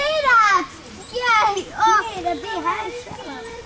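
Young girls squealing and shrieking in excitement: three loud, high, falling cries in the first two seconds or so, then quieter wavering voices.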